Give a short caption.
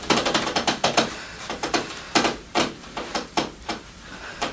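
Strained grunts and heavy breaths from a man hanging from a pull-up bar under the weight of iron plates chained to his belt.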